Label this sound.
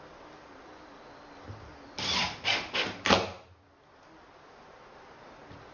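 cordless drill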